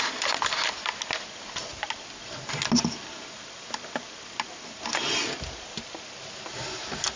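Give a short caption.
Scattered clicks, rustles and knocks from hands working in a snake enclosure with aspen bedding and a water dish.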